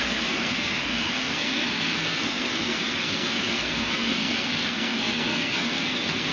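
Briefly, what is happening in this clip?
Model railway diesel locomotive running along the track.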